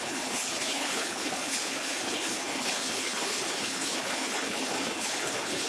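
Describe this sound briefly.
Industrial machinery running continuously, a loud, steady mechanical clatter made of rapid fine clicks.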